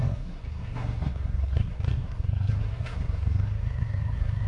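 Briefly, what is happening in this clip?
Off-road 4x4 engine revving up and easing off unevenly, with scattered knocks and clatter.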